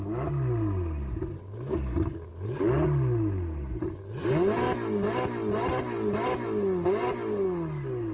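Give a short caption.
Ferrari 488's 3.9-litre twin-turbo V8 revved through its exhaust while standing still, in a quick run of throttle blips, the pitch climbing and falling with each one.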